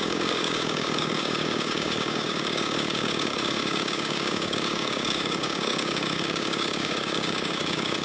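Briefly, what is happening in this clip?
Ryobi ES30 two-stroke string trimmer engine running steadily, just after starting.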